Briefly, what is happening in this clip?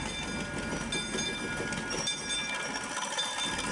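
1943 Plymouth industrial locomotive running with a coach in tow.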